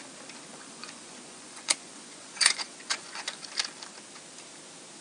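Several faint clicks and taps of die-cast toy cars being handled on a plastic toy car-hauler truck, starting about two seconds in, against near silence.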